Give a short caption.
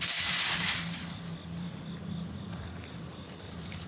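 Steady high-pitched insect drone.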